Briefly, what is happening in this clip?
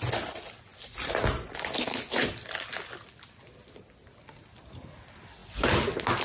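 Thick slime being stretched, squeezed and kneaded by hand, giving bursts of sticky crackling and popping.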